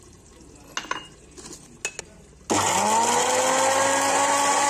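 Electric mixer grinder with a small glass jar grinding whole spices (mace, nutmeg, green and black cardamom) to powder. A few knocks as the jar is set on the base, then about two and a half seconds in the motor starts, its whine climbing quickly before it runs steadily at full speed.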